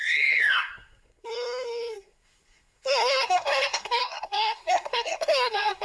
Speech > Solo speech
Baby daughter laughing
my baby daughter laughting at 11 months. Recorded with Tascam H5
laughing, laugh, child, happy, infant